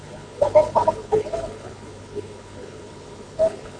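Short bird calls picked up through an open microphone: a quick cluster of calls about a second in and one more near the end, over a faint low hum.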